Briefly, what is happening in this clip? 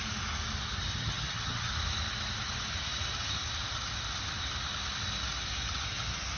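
Water spraying steadily from a pistol-grip garden hose nozzle onto wood-chip mulch at the base of a plant: an even hiss.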